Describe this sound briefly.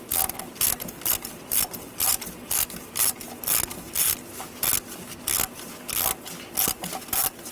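Hand ratchet with an E8 socket clicking as it backs out an oil filter housing bolt.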